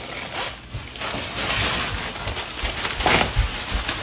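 Wrapping paper being ripped and crinkled by hand as a gift is unwrapped, in several tears, the longest about halfway through and another shortly before the end.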